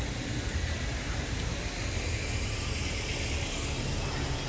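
Steady low rumble of a car driving slowly, engine and road noise heard from inside the cabin, with a faint hiss swelling through the middle.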